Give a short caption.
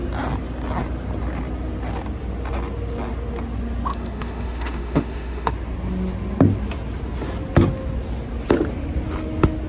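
Folding fabric solar-charger panel being handled and folded on a wooden table: cloth rustling and scraping.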